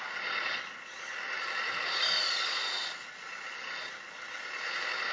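Hydraulic pump and control valves of a LESU Aoue-BL71 RC backhoe loader whirring and hissing as the backhoe's boom is worked, swelling and easing off three times as the stick is moved. The pump is on a low setting.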